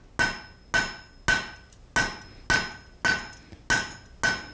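Hand hammer striking a red-hot half-inch square mild steel bar on an anvil, about ten blows at a steady two a second, each with a short metallic ring: drawing out a short taper on the point of a forged tent stake.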